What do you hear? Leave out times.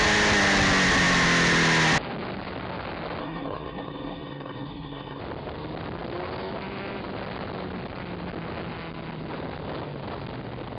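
2001 Suzuki GSX-R1000's inline-four engine heard from onboard while riding, with wind rush on the microphone.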